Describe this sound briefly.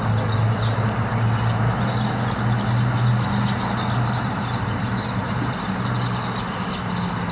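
A flock of finches twittering without a break, with a low steady hum underneath.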